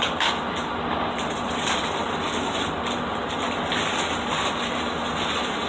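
Plastic shrink-wrap on a DVD case being scraped and rustled as it is cut open with a comb, with a short sharp scrape about half a second in, then faint crinkling.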